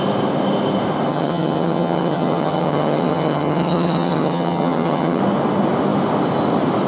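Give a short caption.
E5 series Shinkansen train slowly pulling into the platform, its running noise growing steadily louder as it draws near.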